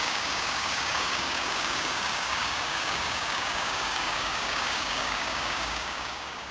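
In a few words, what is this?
songbirds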